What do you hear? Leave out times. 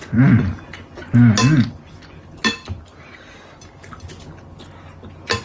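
Metal spoons clinking and scraping on a plate of rujak.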